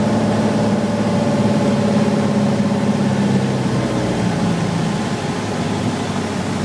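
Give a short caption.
Light airplane's piston engine and propeller heard from inside the cockpit, running steadily on final approach.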